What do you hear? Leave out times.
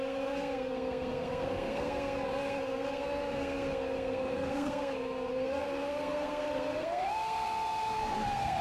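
Brushless motors and propellers of a Neato180 FPV quadcopter whining in flight, heard up close through its onboard camera. The pitch holds steady with small wobbles as the throttle shifts.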